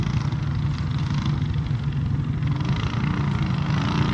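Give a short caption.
Small CycleKart engines running around a dirt track, their pitch rising and falling as the karts accelerate and slow for the corners.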